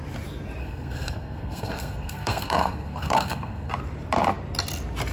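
About half a dozen short, crisp crunches of watermelon rind and flesh being cut and bitten, scattered through the second half.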